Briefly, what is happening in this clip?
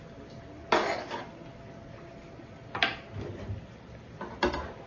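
Metal kitchen tongs clinking and scraping against a nonstick skillet and a ceramic baking dish as cooked chicken pieces are moved from one to the other.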